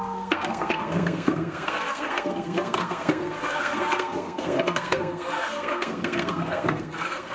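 Long-handled metal ladle stirring chunks of beef in oil and spices in a large aluminium cooking pot: wet sloshing and scraping, with frequent knocks of the ladle against the pot.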